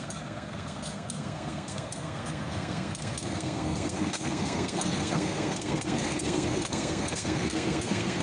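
GE CC 204 diesel-electric locomotives hauling a coal train pass close by. Their engines run loudly under many sharp clicks from the wheels on the rails, and the sound grows louder over the first few seconds as the locomotives come alongside.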